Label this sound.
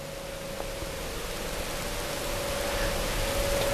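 cough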